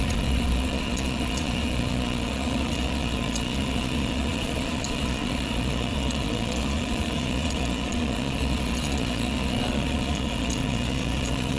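Air compressor running steadily, building up air pressure for an injector-sleeve leak test. Small metal clicks from a wrench on the steel test jig come through now and then.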